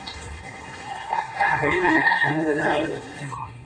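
A rooster crowing once, a wavering call of about two and a half seconds that starts about a second in.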